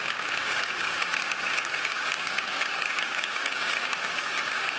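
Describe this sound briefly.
Concert audience applauding.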